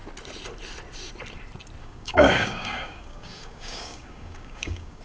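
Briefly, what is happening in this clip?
Close-miked eating of noodle stew: chewing and slurping, with light clicks of a metal spoon and chopsticks against the bowl.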